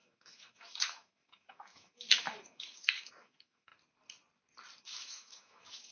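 Eating sounds: rice and dal squished together by hand and chewed, a scatter of soft wet clicks and smacks with a few sharper ones.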